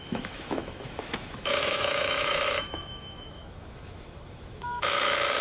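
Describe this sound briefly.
A corded desk telephone ringing: the tail of one ring.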